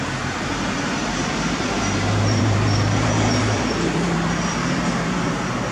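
A low motor hum over a steady hiss, swelling about halfway through and then easing off at a slightly higher pitch.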